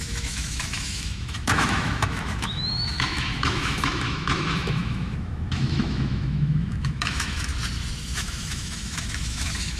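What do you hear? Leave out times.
Skateboard tricks: a few sharp clacks and smacks of the board popping and landing on concrete, with lighter rolling in between. After a short cut, skateboard wheels roll over brick pavers, a steady, loud rumble.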